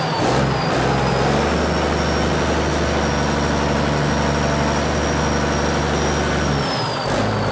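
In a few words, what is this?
excavator engine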